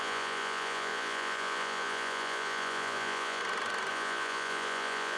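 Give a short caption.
8mm film projector running: a steady mechanical whir with a constant high whine over it, unchanging throughout.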